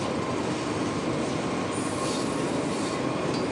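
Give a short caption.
Rhaetian Railway's almost 2 km long electric passenger train rolling over a curved viaduct: a steady rumble of wheels on rail, with faint high wheel squeal held for long stretches.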